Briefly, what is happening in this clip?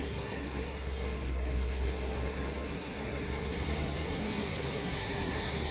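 Class 158 diesel multiple unit pulling away.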